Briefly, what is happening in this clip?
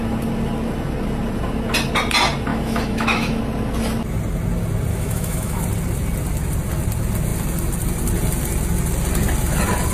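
Scattered sharp clinks and knocks of kitchenware against a ceramic platter over a steady low hum.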